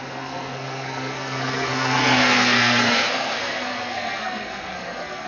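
A motor vehicle driving past. The engine hum and tyre hiss build to a peak about halfway through, then fade away.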